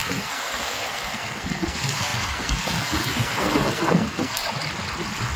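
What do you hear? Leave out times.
Small waves lapping and splashing at the muddy shore of a reservoir, a steady watery wash.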